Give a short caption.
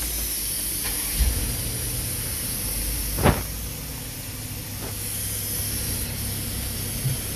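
Steady hiss of car-wash water spray on the car, heard from inside the cabin, over a low steady rumble.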